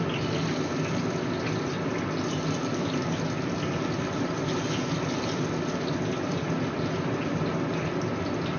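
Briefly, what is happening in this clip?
Hot oil sizzling steadily in a frying pan as cubes of pork fat are fried to render out their fat.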